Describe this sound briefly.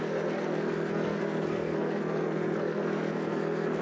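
Yamaha XTZ125's single-cylinder four-stroke engine running at a steady cruise, its note unchanging, with a constant rush of wind and road noise.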